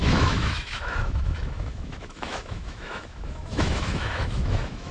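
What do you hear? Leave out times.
Wind buffeting the camera's microphone: a heavy low rumble that swells and eases, with a few brief hissing surges.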